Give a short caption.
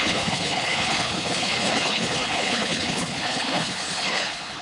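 Long container freight train passing over jointed rail.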